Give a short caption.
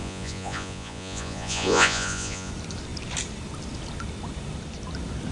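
Fly line swishing during casts of a shooting-head line.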